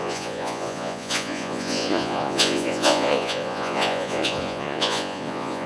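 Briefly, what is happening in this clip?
Metal spatula scraping and clinking against a steel wok as food is stirred and tossed, giving a few sharp clinks at irregular moments.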